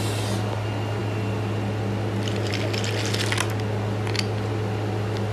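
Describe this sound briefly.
A steady low hum throughout, with several short rustling, scraping noises of toys being handled on carpet.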